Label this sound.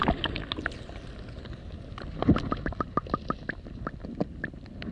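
water splashing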